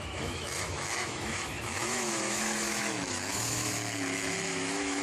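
Grave Digger monster truck's supercharged V8 engine revving hard. The pitch climbs, dips briefly past the middle, then holds high through the second half.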